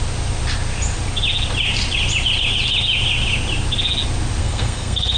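A faint bird trill: a rapid run of high notes lasting about two seconds, followed by two short bursts of the same trill, over a steady low background hum.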